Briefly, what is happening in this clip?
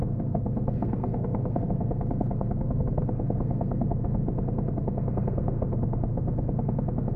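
Lambretta scooter's single-cylinder two-stroke engine running at a steady speed while being ridden, its exhaust a rapid, even pulse.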